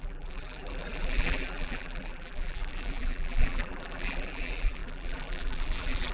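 Ocean surf washing up on a sandy beach in swelling and fading waves, with wind buffeting the microphone.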